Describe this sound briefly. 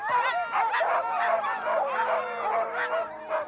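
A pack of sled huskies howling, yelping and barking all together in an excited din, typical of dogs straining to start a sled run.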